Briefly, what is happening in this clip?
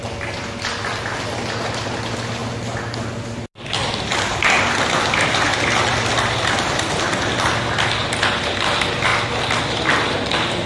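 A crowd applauding: a long, steady run of many hands clapping over a low hum.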